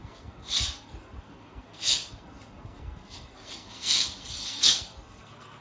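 Curtains being drawn open: four quick swishes of fabric and runners sliding along the curtain rail, the last one the sharpest.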